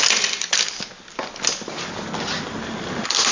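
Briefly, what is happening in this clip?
Irregular sharp plastic clicks and clacks of a soft suitcase being handled, its telescoping handle mechanism clicking.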